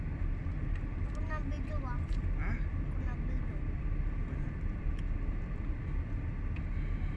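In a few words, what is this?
car interior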